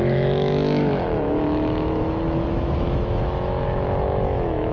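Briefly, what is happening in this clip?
Car engine accelerating hard under wind and road noise.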